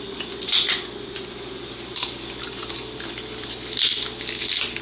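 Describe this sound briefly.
A dog chewing a dehydrated buffalo tripe strip.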